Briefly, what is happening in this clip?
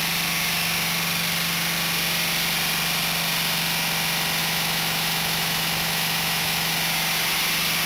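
Lombardini LD 325 single-cylinder air-cooled diesel engine of a portable generator running steadily under load from a window air conditioner on high heat. It is pretty loud, with a strong steady low hum.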